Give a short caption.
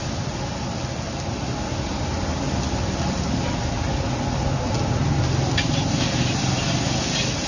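Yellow noodles stir-frying in a wok over a gas flame: continuous sizzling, with the metal spatula scraping and clinking against the wok.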